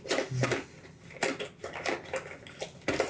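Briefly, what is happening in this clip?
Irregular rustling and light clicks from hands handling game cards and plastic baggies of board-game pieces.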